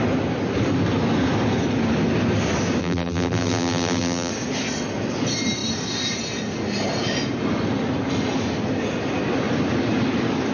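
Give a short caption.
Freight train rolling past close by, its wheels clattering steadily over the rail.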